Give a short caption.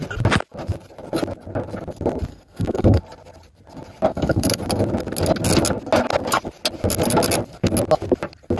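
Hand tools and metal parts scraping, clinking and knocking while the retaining straps are fitted and bolted down over a car's petrol tank.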